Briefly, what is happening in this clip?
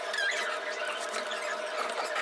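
Twisted cord being pulled through the lacing holes of a handmade prop kotsuzumi drum, giving short scattered squeaks and rustles of cord rubbing on cord and rim, over a steady faint hum.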